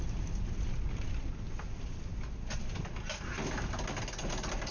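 Low rumble of a vehicle heard from inside it, easing about one and a half seconds in as it slows. Then comes a scatter of sharp clicks and high-pitched sounds in the second half.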